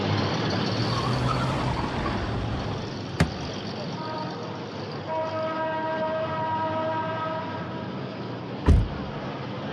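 Car door opening with a sharp click and, near the end, shutting with a heavy thump, over steady outdoor street noise; a steady multi-pitch tone comes in about halfway.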